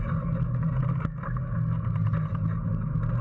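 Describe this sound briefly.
Small electric Power Racing Series car under way, heard from a camera mounted on the car.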